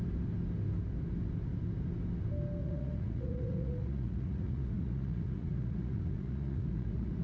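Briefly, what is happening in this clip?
Steady low rumble of cabin noise from engines and airflow inside a Boeing 737-800 in flight.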